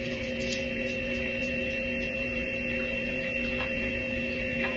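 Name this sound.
hum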